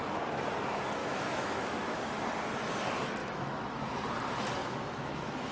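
Steady road noise of a moving car heard from inside the cabin: tyre and wind noise with the engine underneath, holding an even level.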